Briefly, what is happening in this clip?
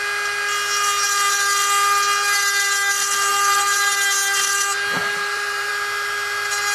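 Pen-style rotary engraving tool running at a steady high whine as its fine bit engraves symbols into a dry cherry-wood spoon handle. A gritty grinding hiss comes and goes in about four spells while the bit is cutting.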